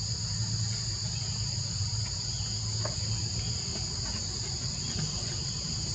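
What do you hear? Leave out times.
Steady insect chorus: a constant high-pitched trill in two unbroken pitches, over a low steady hum.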